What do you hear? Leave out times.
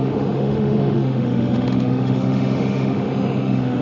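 Car interior while driving.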